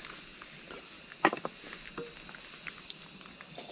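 Night-time chorus of forest insects, a steady high-pitched ringing of several held tones, with scattered soft clicks and taps on top.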